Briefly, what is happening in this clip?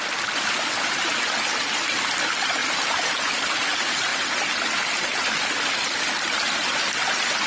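Small forest stream splashing over mossy rocks in a low cascade: a steady, unbroken rush and trickle of water.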